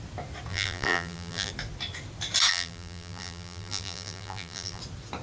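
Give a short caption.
Irregular light metallic clicks and taps from hands fitting and fastening M5 bolts into the aluminium frame of a Creality Ender 3 Pro 3D printer during assembly.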